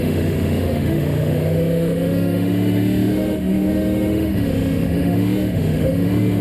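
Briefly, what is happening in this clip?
355 crate V8 of an IMCA sport modified race car, heard from inside the cockpit at practice speed on a dirt oval. The engine note rises and falls with the throttle and holds a steady pitch for long stretches between.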